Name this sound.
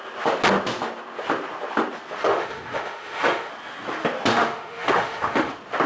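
workout impacts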